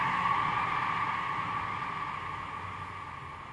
Multiple sounds combined to created the actions of a car being stolen off the street. Car window broken, door opened and closed, attempt to start engine, engine starting and doing a burnout as it speeds away.
car-jacking, engine-start, theft, tires-squeal